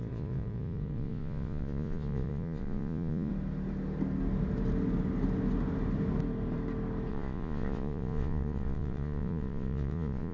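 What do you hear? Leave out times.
Polaris RZR side-by-side's engine running steadily while driving a rough dirt trail.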